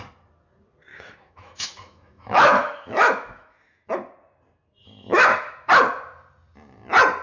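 Labrador dog barking angrily: a run of about eight loud, sharp barks, most of them in quick pairs, with short pauses between.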